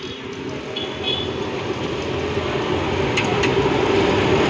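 Steady street traffic noise, growing gradually louder, with a few light clicks.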